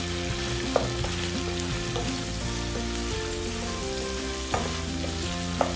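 Shrimp and chicken sizzling as they sauté in oil in a coated pot, a steady sizzle, while a wooden spatula stirs them and knocks against the pot three times.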